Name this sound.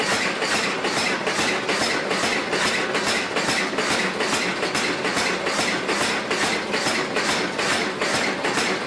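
hammer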